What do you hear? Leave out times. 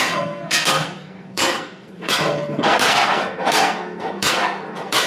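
Gas welding torch hissing steadily as a seam on a metal degh (cauldron) is welded.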